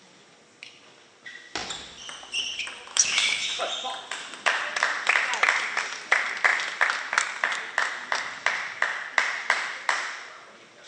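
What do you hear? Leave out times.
A table tennis point ends with a player's loud shout, falling in pitch.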